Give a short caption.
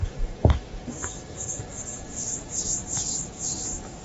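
Felt whiteboard eraser wiping a whiteboard clean.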